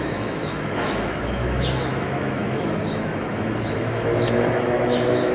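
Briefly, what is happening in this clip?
Small birds chirping.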